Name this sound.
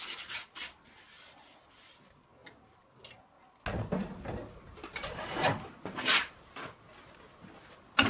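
sanding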